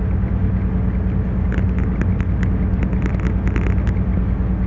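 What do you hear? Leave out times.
Class 731 diesel locomotive's engine running steadily at a constant speed, heard from inside the cab while banking a heavy freight train.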